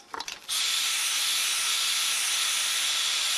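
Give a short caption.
Heat gun blowing a steady airy hiss while it shrinks heat-shrink tubing over a pair of wires.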